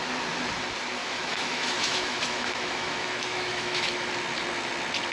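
Steady rolling noise of an e-bike being ridden, with scattered light clicks and rattles and a faint steady hum from about two seconds in.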